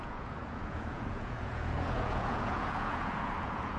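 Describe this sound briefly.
Cars passing one at a time on the road alongside, each one's tyre noise swelling and fading, about four in all, over a steady low traffic rumble.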